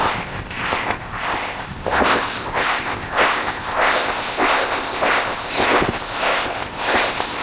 La Hulpe, Belgique - Dead leaves
Walking in a huge carpet of dead leave, in a marvellous forest.